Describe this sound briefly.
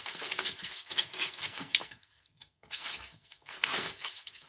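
Maltese puppies scrabbling about in a cardboard box, claws scratching and scuffing the cardboard in long scratchy spells.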